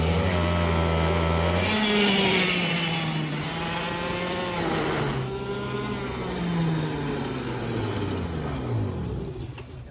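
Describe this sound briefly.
Racing go-kart engine.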